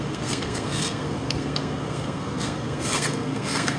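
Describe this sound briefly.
Icing spatula spreading chocolate frosting around the sides of a cake on a turning cake stand: a string of brief, soft scraping strokes over a faint steady hum.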